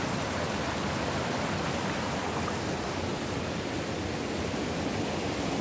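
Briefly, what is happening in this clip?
Steady rush of creek water tumbling over rocks and small cascades, an even hiss with no breaks.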